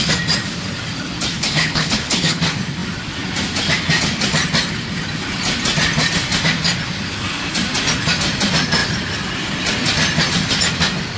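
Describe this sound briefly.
Freight train's container flat wagons and tank wagons rolling past close to the track: a steady rumble of steel wheels on rail, broken by repeated clacks as the wheelsets cross the rail joints.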